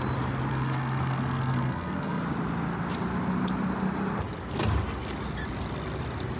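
Boat motor running with a low steady hum that steps up in pitch about one and a half seconds in, over a steady wash of noise. A single sharp knock about four and a half seconds in is the loudest sound.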